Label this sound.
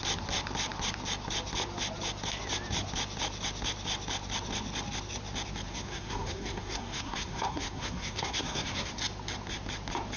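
pencil on paper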